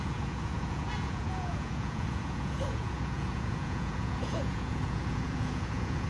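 Heavy truck diesel engine running steadily, a low even drone with no revving.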